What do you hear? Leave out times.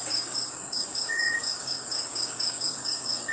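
Insects chirping in a quick, even pulse over a constant high trill.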